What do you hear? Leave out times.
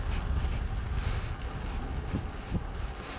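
Wind buffeting the microphone over a steady low rumble while riding a bicycle, with a hiss that swells and fades over and over.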